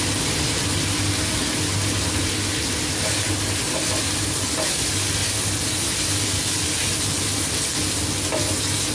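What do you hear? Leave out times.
Pork strips and shrimp sizzling as they stir-fry in a nonstick wok, turned with a plastic spatula that scrapes and now and then knocks the pan. A low hum runs underneath.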